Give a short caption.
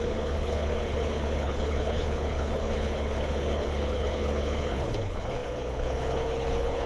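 Motorcycle engine running under way while riding.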